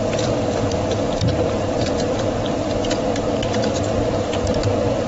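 Falling snow landing as faint, irregular ticks, a few a second and uneven in strength, over the steady drone of a radon pump.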